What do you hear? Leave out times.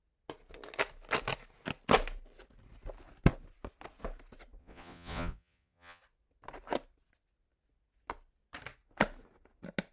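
Hands opening toy packaging: cardboard and plastic tearing, rustling and crinkling, with irregular sharp snaps and a brief pause.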